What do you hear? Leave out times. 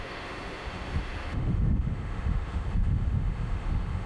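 Indistinct voices over an NS Koploper electric multiple unit running into a station platform.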